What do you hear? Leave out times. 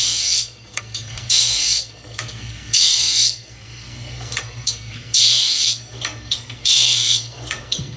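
Foley Belsaw saw sharpener grinding the teeth of a large circular shingle-saw blade one tooth at a time.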